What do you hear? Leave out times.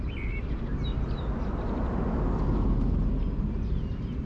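Outdoor ambience: small birds chirping in short scattered calls over a steady low rumble.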